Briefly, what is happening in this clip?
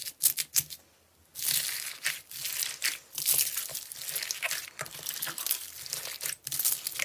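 Crunchy foam-bead slime being poked and kneaded by hand, crackling and popping.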